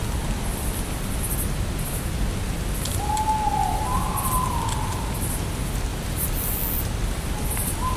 Sound effects > Animals
20250907 01h05 Gergueil D104 Forest - Distant Owl
Hardware : DJI Mic 3 TX. Onboard recorder "Original" / raw mode. With the stock wind-cover. Dangling from a piece of string up some branches. Weather : Processing : Trimmed and normalised in Audacity.
night, field-recording, country-side, Dji-Mic3, September, dji